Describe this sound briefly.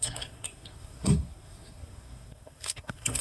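Metal bar clamps being set and tightened on a wooden caul to clamp a glued piece onto a guitar neck heel: scattered metallic clinks, rattles and knocks.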